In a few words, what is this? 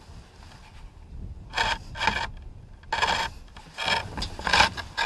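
gun handling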